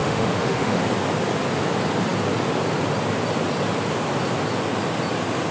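Heavy ocean surf breaking on a rocky shore, a steady rushing wash of water with no single crash standing out, easing slightly in level.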